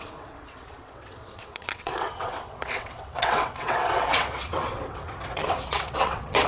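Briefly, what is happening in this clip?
Shiba Inu puppies scrambling about on concrete in play, with irregular clicks and scrapes. A thin plastic bottle crackles and crinkles as one puppy bites and pushes it around.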